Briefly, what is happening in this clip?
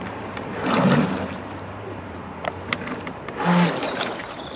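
Small electric outboard motors running at low speed on a manoeuvring boat, with water lapping.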